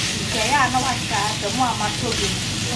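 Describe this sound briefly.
Shrimp sizzling steadily in hot oil in a nonstick frying pan, turned over now and then with a slotted spatula.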